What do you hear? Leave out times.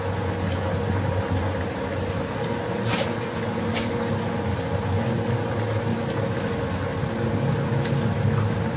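Steady mechanical hum with a low rumble, under a few short, sharp clicks from the pot and utensils as vegetables are pressed in and stirred with a wooden spatula.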